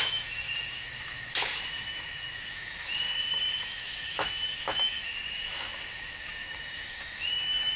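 Four sharp knocks or clicks from the bamboo tree-house frame as a person climbs on it, the last two about half a second apart. Behind them runs a steady high insect drone, with a short rising call that comes back every few seconds.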